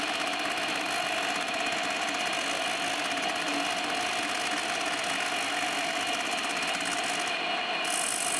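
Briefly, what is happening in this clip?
Handheld rotary buffing tool running steadily against tyre rubber.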